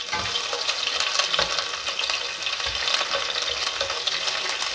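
Garlic sizzling steadily in hot oil in a nonstick frying pan, with light scrapes and ticks of a knife blade spreading it around the pan.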